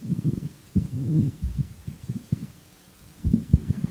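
Microphone handling noise: irregular low thumps and rubbing, muffled with no treble, with a lull shortly after the middle.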